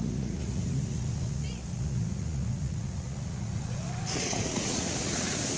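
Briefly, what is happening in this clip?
Surf breaking and washing up a sandy beach, the wash rising and falling in slow surges, with wind buffeting the microphone.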